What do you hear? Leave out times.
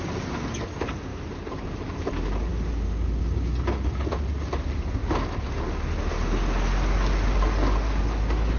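Heavy diesel engine of earthmoving machinery running hard with a deep steady rumble.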